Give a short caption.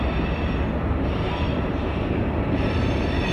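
A Class 88 bi-mode locomotive runs slowly on its diesel engine with a steady low drone.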